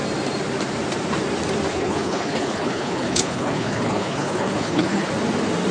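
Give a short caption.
Steady low rumble and hiss of a car idling at a drive-up ATM, heard from inside the car, with a couple of faint clicks.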